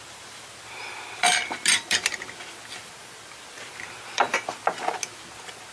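Metal-on-metal clinks at a workbench as a steel block and a scriber are handled on an aluminium strip over a steel plate. There is one sharp clack about a second in, then three lighter clinks. A few seconds later comes a quieter cluster of small metallic ticks.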